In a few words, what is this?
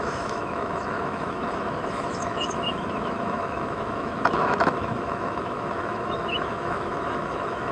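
bird chirps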